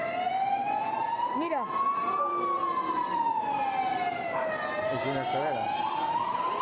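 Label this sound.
siren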